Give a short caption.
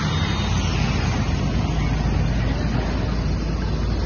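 Steady low rumble of road traffic.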